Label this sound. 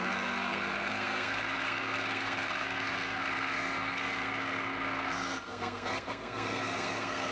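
truck engine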